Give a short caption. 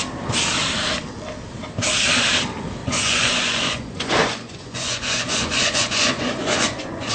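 Kitchen sponge scrubbing back and forth over a curved wooden chair seat, working in hard wax oil: a series of short hissing rubbing strokes with brief pauses between them.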